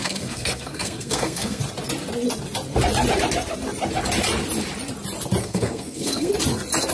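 Syrian Latakia-type fancy pigeons cooing in a small room, with a few scattered sharp clicks.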